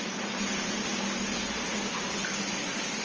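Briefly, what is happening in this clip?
Water running and splashing steadily into a shallow ornamental pool, with a steady low hum underneath.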